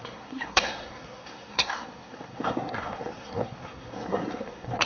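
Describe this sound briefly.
A metal spoon scraping and knocking against a pan while boiled chana dal with spinach is poured in and stirred into a wet tomato gravy. Irregular scrapes and clinks, some sharp, with short pauses between strokes.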